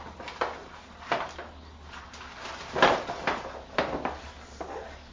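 Brown kraft-paper gift bag rustling and crinkling as it is lifted and handled, in several short bursts, the loudest about three seconds in.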